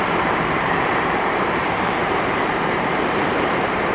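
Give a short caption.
Jet engines of a Boeing 767 taxiing at idle.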